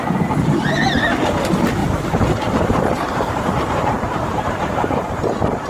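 Roller coaster train rattling and rumbling along its track, with wind buffeting the microphone. About half a second in, a rider lets out a brief high-pitched scream.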